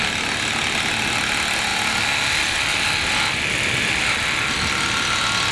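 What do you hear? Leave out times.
Hand-held jigsaw running steadily as it cuts along a marked line through a wooden floor panel.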